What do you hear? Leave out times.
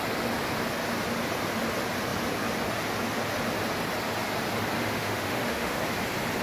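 Steady rushing of a small mountain creek running over rocks, an even noise with no breaks.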